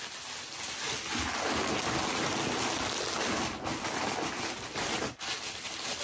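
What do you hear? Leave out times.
Rustling of clothes and packaging being handled and sorted, with a few brief knocks.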